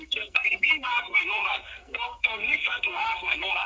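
Speech only: a person talking over a telephone line, the voice thin and narrow in pitch range.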